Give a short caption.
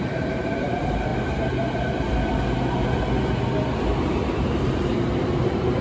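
Beijing Subway Line 5 electric train pulling out of the station behind the platform screen doors.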